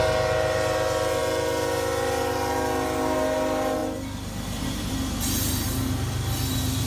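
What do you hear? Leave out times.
Union Pacific GE AC45CCTE (GEVO) freight locomotive passing close by with a steady low rumble of engines and rolling train.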